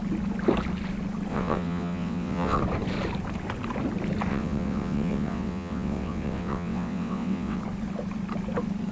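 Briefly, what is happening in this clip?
Boat's outboard motor idling with a steady low hum.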